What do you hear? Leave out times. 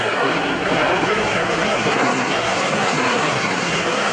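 A formation of Yakovlev Yak-52 and Nanchang CJ-6 aerobatic trainers droning overhead, their nine-cylinder radial engines and propellers running together.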